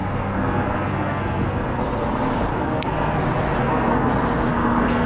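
Steady vehicle or traffic rumble with a faint hum, and one sharp click about three seconds in.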